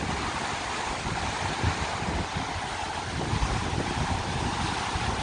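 A 50-metre waterfall crashing down a rock face and onto the rocks at its foot, heard close up: a steady, even rush of water.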